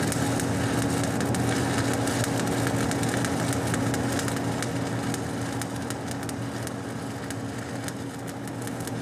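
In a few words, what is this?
welding arc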